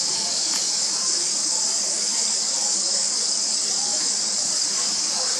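Steady high-pitched insect chorus, an unbroken drone that holds the same level throughout.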